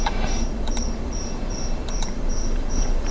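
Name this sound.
cricket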